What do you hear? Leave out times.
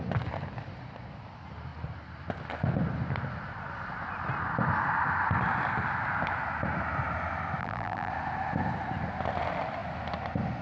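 Aerial fireworks going off: irregular sharp bangs and pops, some in quick clusters, spaced unevenly.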